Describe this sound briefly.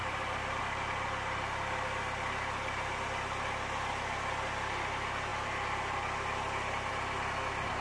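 Narrowboat's diesel engine running steadily, an even hum that does not change.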